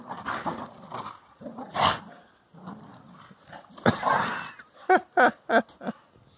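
Two dogs, a boxer and a white-and-brown dog, play-fighting: low play growls, then a louder growl about four seconds in. Three short barks follow in quick succession.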